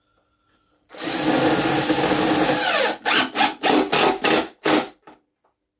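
Makita cordless driver sinking screws into plywood. About half a second in it runs for roughly two seconds and winds down, then comes a string of about six short trigger bursts as the screw is driven home.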